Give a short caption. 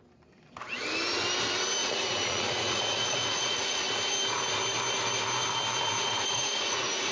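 Electric hand mixer running steadily with a high whine, its beaters shredding cooked chicken breasts in a bowl.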